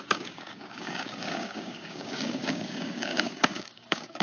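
Skateboard wheels rolling over asphalt, with several sharp clacks near the end as the board and trucks strike a wooden plank during a grind attempt.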